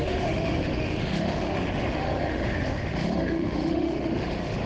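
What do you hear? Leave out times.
Off-road motorcycle engine running loud and steady at varying throttle while riding a dirt trail.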